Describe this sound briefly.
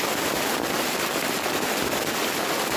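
Rain falling steadily, a dense patter of drops on a surface.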